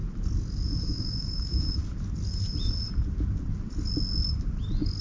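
An insect singing a steady high note in four spells, each between about half a second and a second and a half long, some opening with a short upward slide, over a low outdoor rumble.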